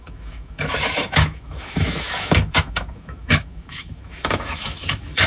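Small objects being handled on a work surface: two short stretches of sliding, rustling noise, each ending in a sharp snap or click, with a few lighter clicks in between.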